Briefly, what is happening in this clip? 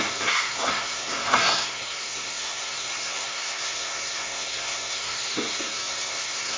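Pork chops sizzling steadily in a hot stainless steel frying pan as they are seared to seal both sides. A few short knocks.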